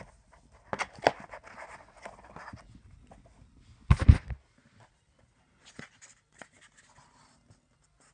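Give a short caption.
Handling of a softcover sketchbook.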